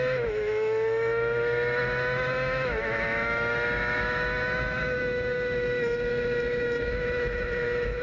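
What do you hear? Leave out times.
Racing motorcycle engine at high revs, heard from an onboard camera on the bike. The pitch climbs through the gears with sharp drops at the shifts, falls back with quick blips on the way into corners, and has a rush of wind underneath.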